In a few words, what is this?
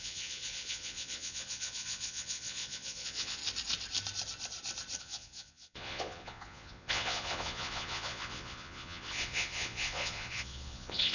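rag rubbing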